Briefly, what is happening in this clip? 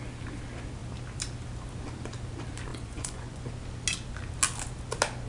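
Cooked snow crab legs being cracked, pulled apart by hand and eaten.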